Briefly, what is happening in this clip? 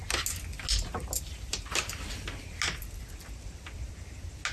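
Light, scattered clicks and taps of hair tools being handled, a flat iron and a tail comb working through short hair, over a steady low hum. There are a few louder short noises.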